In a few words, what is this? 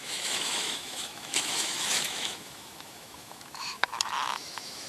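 leaves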